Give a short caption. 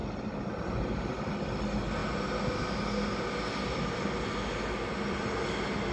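Metro train approaching through a tunnel.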